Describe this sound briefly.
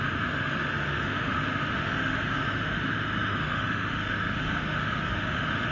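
Motorcycle engine running on the move, with steady wind rush over the microphone.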